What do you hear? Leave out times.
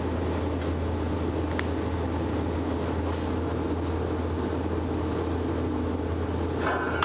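Steady low electrical hum of a TIG welder while steel straps are welded onto a bracket, with a few sharp clicks scattered through it.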